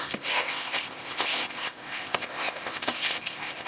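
Hand stirring water in a plastic tub to dissolve baking soda for an electrolysis rust-removal bath: faint, irregular swishing and splashing that swells every second or so.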